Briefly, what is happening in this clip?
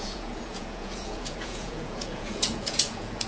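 Vegetable peeler scraping skin off a cucumber in short, irregular strokes, with light metallic clicks against a steel plate, over a low steady hum.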